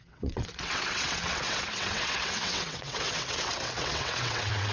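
Tissue paper rustling and crinkling as it is pulled out of a paper gift bag, starting about half a second in and running on as a dense, crackly rustle.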